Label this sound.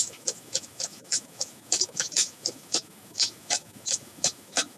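trading cards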